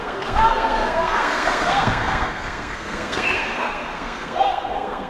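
Live ice hockey game sound in an echoing arena: players' shouts and calls, and knocks of puck and sticks against the boards. A short referee's whistle about three seconds in stops play.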